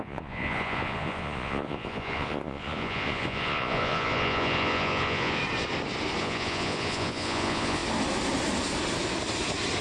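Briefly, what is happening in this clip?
Airbus A350-900 jet airliner on final approach with gear down, its Rolls-Royce Trent XWB engines making a loud, steady jet rumble with a faint whine.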